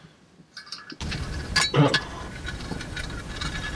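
Light metallic clicks and scrapes of a hand bit driver on the end-cap screws of a small electric motor, with one sharp clack about two seconds in. A steady background hiss starts about a second in.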